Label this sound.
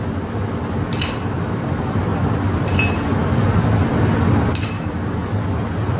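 dishes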